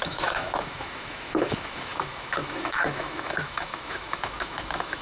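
Irregular light clicks and taps of hands handling the plastic and metal parts of an RS800 CVT transaxle as its cam is rotated out of the way.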